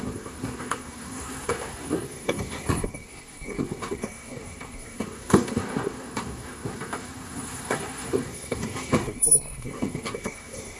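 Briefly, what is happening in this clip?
Automatic N95 cup mask machine running.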